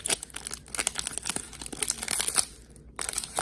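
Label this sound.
foil wrapper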